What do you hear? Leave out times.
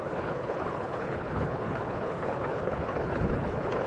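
Waterfall cascading over rocks into a pool: a steady rushing of falling water. A few brief low rumbles rise out of it.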